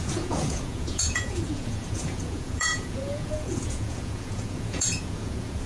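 Three sharp clinks of kitchenware, spaced a second or two apart, the middle one the loudest, against a quiet room.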